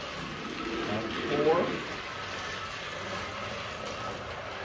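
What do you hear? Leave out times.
Battery-powered Thomas & Friends toy engines running on plastic track: a steady whirring rattle from their small motors and wheels.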